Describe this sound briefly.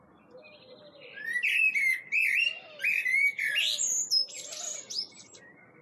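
European robin singing.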